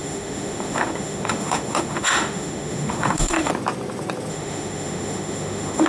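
Light clicks and taps of small plastic toy cookware and a toy stove being handled: a scatter of short clicks, the loudest a quick double click about three seconds in, and one more near the end.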